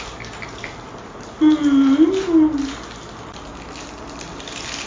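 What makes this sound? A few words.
voice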